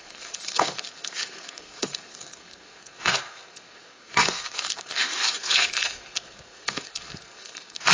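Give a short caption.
Small axe chopping and splitting thin sticks of wood for kindling: irregular sharp wooden knocks and cracks, some coming in quick crackling runs as the wood splits and splinters.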